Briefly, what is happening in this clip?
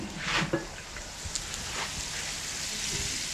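Garlic crackling quietly in hot oil in a pan.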